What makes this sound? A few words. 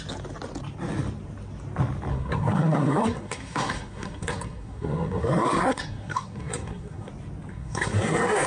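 rustling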